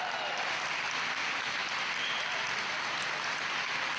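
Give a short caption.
Audience applauding.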